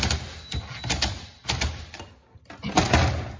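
Hands working the fuel pump assembly and its fittings: four separate bursts of clattering and scraping, about a second apart, the last one the loudest.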